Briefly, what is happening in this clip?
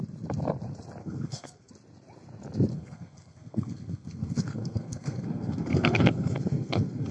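Footsteps on a wet, muddy dirt road, an irregular run of short clicks and scuffs over rumbling wind on the microphone, with voices in the background.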